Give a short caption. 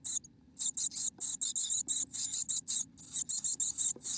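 Chickadees moving inside a nest box close to the microphone.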